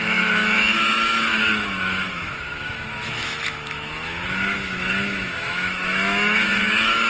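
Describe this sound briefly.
Snowmobile engine revving up and easing off again and again as the sled works through deep snow, its pitch climbing and falling.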